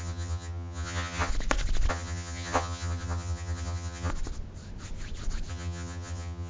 Sound effects > Human sounds and actions
Hands and Clothes
Rubbing my hands at different speeds and from diverse distances. Then, lifting and dropping my arms, you can hear my clothes as I move. Recorded with a Zoom H4n.
clothing, foley, hands